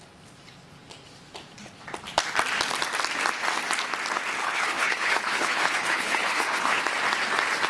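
Audience applauding: after a couple of quiet seconds a few scattered claps start, swelling into full, steady applause about two seconds in.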